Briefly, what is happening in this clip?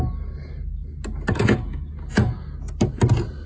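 Steel wrenches in a tool box drawer clinking against each other as they are handled: several sharp, irregular metal clinks.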